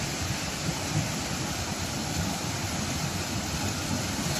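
Water rushing steadily as a strong flow pours into a concrete channel, churning and splashing at the surface.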